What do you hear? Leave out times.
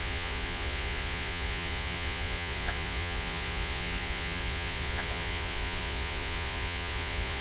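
Steady flight-deck noise of an Airbus A340-300 taxiing slowly: an even rush of cockpit ventilation over a low rumble, with a constant faint hum.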